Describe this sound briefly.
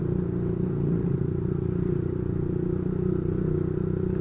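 Yamaha Vixion's 150 cc single-cylinder four-stroke engine running at a steady cruise, fitted with a non-standard exhaust, its note holding even with no revving.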